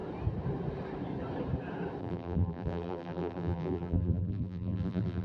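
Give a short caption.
Train running along the track, heard from inside a moving carriage: a steady loud rumble of wheels on rails with many irregular knocks.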